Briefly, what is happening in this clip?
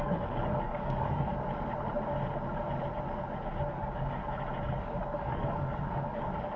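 Corsair F-24 MKII trimaran sailing fast in strong wind: a steady rush of water along the hulls mixed with wind, with a faint steady hum underneath.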